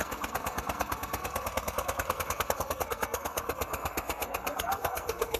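Old Eicher tractor's diesel engine chugging steadily as the tractor is driven, with an even, rapid exhaust beat of about a dozen pulses a second.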